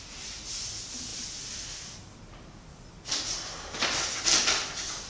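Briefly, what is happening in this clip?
Dry rustling and scraping in short bursts: a paintbrush stroking a canvas laid on the floor, and plastic drop sheeting crinkling under the painter as he moves.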